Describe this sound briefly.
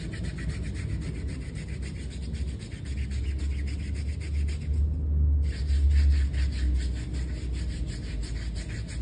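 Detailing brush scrubbing a soap-foamed car tyre and wheel in rapid back-and-forth strokes.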